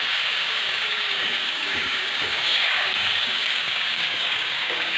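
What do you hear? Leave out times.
Raw chicken pieces sizzling in a frying pan over sautéed onion, being stirred and turned with a spoon, which scrapes against the pan.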